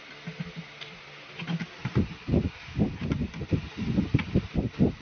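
Pliers working inside the top of a spa blower motor's plastic housing: a few light clicks, then from about two seconds in a fast, irregular run of knocks and rattles.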